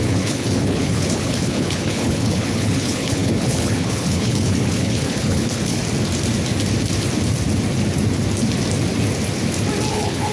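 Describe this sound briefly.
Steady rain falling.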